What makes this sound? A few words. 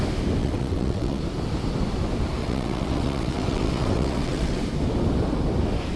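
ocean waves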